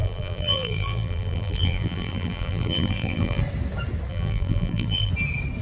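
Metal swing set squeaking as the swings go back and forth: short high-pitched squeals repeating about every two seconds, over a steady low rumble.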